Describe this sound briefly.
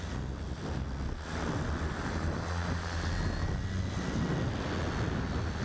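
Large quadcopter's four brushless motors (RC Timer 5010, 360 KV) spinning 17x5 carbon-fibre propellers, heard from the onboard camera: a steady drone with a faint high whine.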